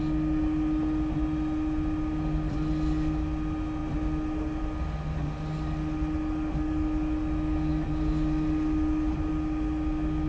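Steady electrical hum from a da Vinci 1.0 3D printer standing by, with one constant low tone and a second, lower tone that comes and goes every second or two.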